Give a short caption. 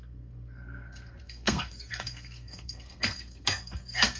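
Two small dogs, one a puppy, playing on a hardwood floor: metal collar tags jingling and claws clicking and scrabbling in irregular bursts as they tussle.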